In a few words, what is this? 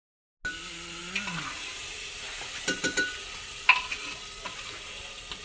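ladle and pot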